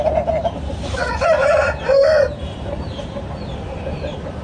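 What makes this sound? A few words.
rooster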